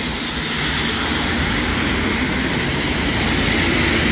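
Traffic on a rain-soaked road: a steady hiss of tyres on wet asphalt over a low rumble, swelling slightly as a vehicle comes nearer.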